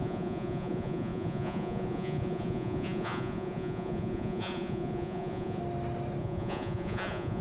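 Fluoroscopy X-ray unit running with a steady hum of several low tones and a high whine that cuts off near the end, with a few clicks from its control console.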